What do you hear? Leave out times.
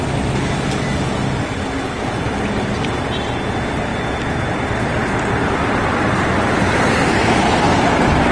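Car traffic on a town street.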